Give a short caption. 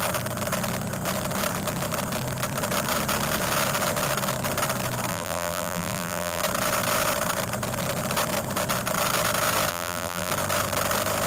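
Quad bike (ATV) engine running under way, heard loud and close from a camera mounted on the quad: a continuous drone that swells a few times as the throttle opens and eases.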